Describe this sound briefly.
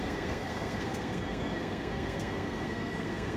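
Running noise heard inside a passenger car of an E2 series Shinkansen: a steady, dense rumble of the train moving over the track.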